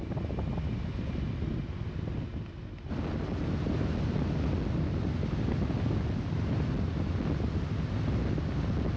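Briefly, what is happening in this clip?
Wind rushing over the microphone on a 2020 Harley-Davidson Road Glide Limited at highway speed.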